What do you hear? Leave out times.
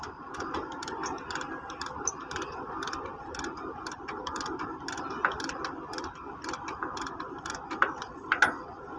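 Hand ratchet wrench clicking in a steady run as the mounting bolts of a crane's boom base pin lock cylinder are loosened.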